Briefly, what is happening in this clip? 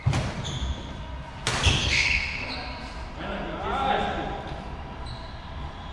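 Badminton rally on a wooden indoor court: sharp racket strikes on the shuttlecock and footfalls, with short high squeaks from court shoes, echoing in a large hall.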